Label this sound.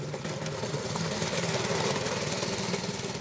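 go-kart engine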